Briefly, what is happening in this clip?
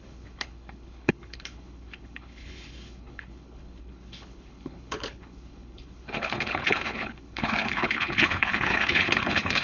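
Ice cubes clattering against a drinking glass as a drink is stirred with a straw.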